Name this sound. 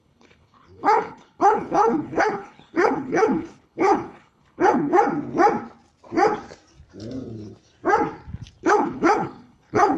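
dog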